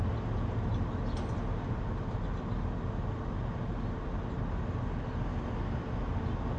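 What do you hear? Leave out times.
Unloaded logging truck's diesel engine running at low speed.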